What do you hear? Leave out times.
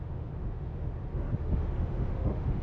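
MrCool 4th Gen 12k BTU mini split outdoor condenser running on turbo: a steady rush of the fan with a faint steady hum, and wind noise on the microphone held up to the grille.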